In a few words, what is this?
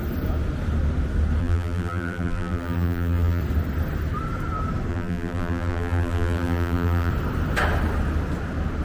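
street traffic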